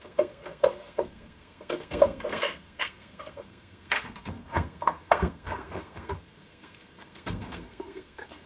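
Irregular knocks and clatter of hand work at a wooden workbench: metal nuts being taken off the bolts of a wooden clamping press, and the heavy wooden press board being lifted off a carbon fibre sheet and set down.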